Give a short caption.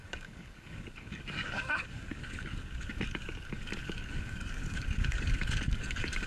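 Mountain bike rolling down a loose dirt-and-gravel trail and picking up speed: tyre rumble, rattling over bumps and wind on the microphone grow steadily louder.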